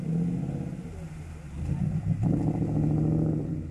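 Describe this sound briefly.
Four-wheel-drive SUV engine revving in repeated surges, rising and falling several times, as the vehicle pushes through a shallow river ford.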